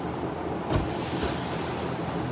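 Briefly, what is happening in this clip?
Large drum fan running with a steady rush of air.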